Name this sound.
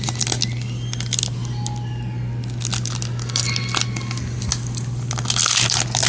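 foil wrapper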